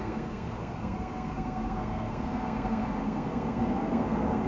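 New York City Subway G train of R68/R68A cars approaching through the tunnel, its rumble on the rails growing gradually louder.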